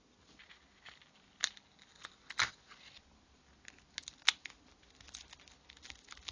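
A clear plastic butterfly sticker being pressed and rubbed down onto a painted paper journal page with a fingertip: scattered crackles and crinkles, with the sharpest ticks about one and a half, two and a half and four and a half seconds in.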